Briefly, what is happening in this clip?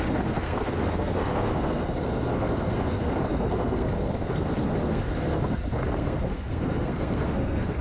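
Honda Africa Twin 1100's parallel-twin engine running steadily under way on a dirt track, mixed with a steady rush of wind on the microphone.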